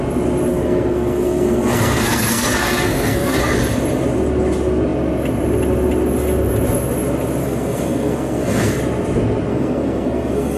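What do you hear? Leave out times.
Cat 311 excavator's engine and hydraulic flail mower head running steadily, heard from inside the cab. Several short, louder rasping spells come as the flails chew into brush and soil.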